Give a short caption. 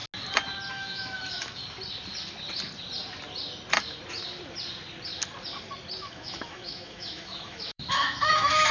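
Kitchen knife cutting through a large fish on a wooden chopping block, its blade knocking on the wood now and then in sharp single strikes.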